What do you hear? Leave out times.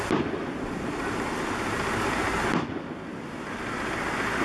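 Aerial fireworks shells bursting overhead.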